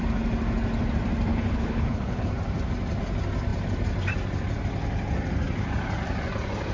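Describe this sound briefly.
Steady low rumble of an engine running.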